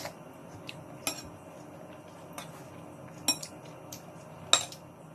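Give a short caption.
Cutlery clinking against dishes at a meal: a handful of sharp, irregularly spaced clinks.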